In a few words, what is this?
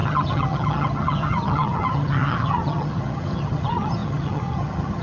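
waterbird flock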